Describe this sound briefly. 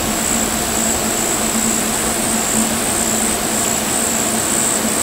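Insects trilling steadily in a continuous, high-pitched chorus, with a faint low steady hum underneath.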